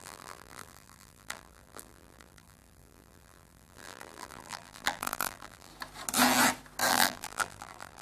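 Small nylon zip ties being threaded through holes in a thin plastic RC car body: light rubbing and clicking of plastic on plastic, with two louder short rasps near the end.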